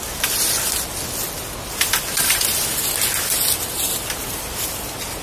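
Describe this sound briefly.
Dry leaves and dead twigs crackling and rustling as a person moves through forest leaf litter and handles fallen dead branches.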